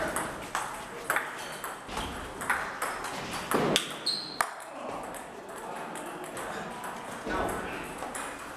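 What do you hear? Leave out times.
Table tennis balls clicking again and again off paddles and tables during rallies, with the knocks coming from several tables at once in a large, echoing hall. Background voices murmur underneath.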